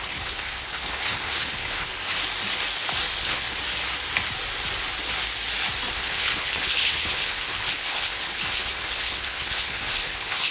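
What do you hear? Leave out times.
Minced beef, vegetables and prawns sizzling steadily in a frying pan, with a wooden spoon stirring and scraping through them.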